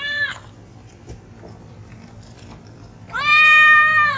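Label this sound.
kitten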